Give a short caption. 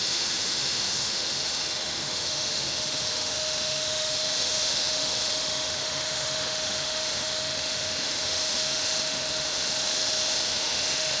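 Turbofan engines of a Fuji Dream Airlines Embraer regional jet taxiing at low power.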